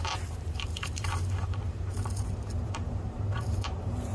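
Light clicks and taps of small garnets and rock chips being picked up and set down on a wooden tabletop by a gloved hand, over a low steady hum.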